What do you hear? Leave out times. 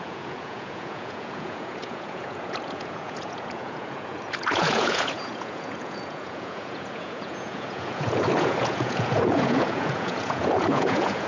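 Steady rush of a shallow, rocky river current.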